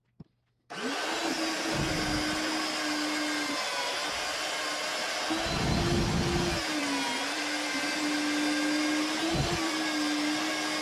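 Magnetic drill's motor running a 9/16-inch annular cutter through steel plate. It is a steady whine that starts about half a second in, with slight dips in pitch now and then as the cutter loads up.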